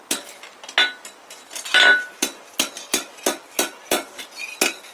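Light, quick hammer taps on a small hot coil of 4140 steel lying in the step of an anvil, about three a second, each with a short metallic ring. The blows are tightening the first circle of a hand-forged corkscrew.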